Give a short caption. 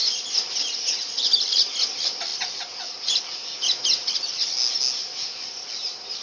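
Indian ringneck parakeet chattering steadily in high notes.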